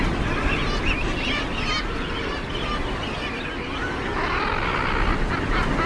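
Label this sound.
seabird colony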